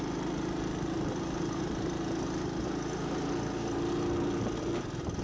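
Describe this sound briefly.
Three-wheeler ATV's engine running steadily while being ridden, its pitch rising and easing a little a few times with the throttle.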